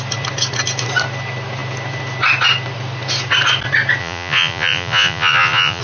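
Eating sounds: a metal fork clicking against a small paper bowl, then a run of short, wet chewing and lip-smacking noises, about two a second. A steady low hum sits underneath.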